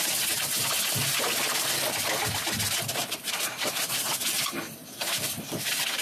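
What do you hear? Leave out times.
A sponge rubbing leather dye onto a vegetable-tanned leather panel on a wooden workbench: stretches of soft scrubbing with short pauses between.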